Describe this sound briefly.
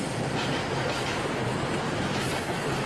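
JR Kansai Main Line freight train of container wagons rolling past.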